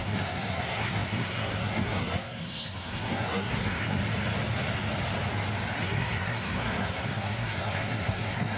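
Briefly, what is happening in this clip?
Freight train's hopper cars rolling past at close range: a steady noise of steel wheels on rail with a low hum underneath, dipping briefly a few times.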